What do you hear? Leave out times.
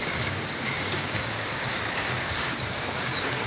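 Wind in a bamboo grove: a steady rush of leaves.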